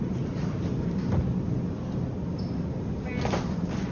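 Supermarket background noise: a steady low rumble with faint voices, and a short rustle near the end.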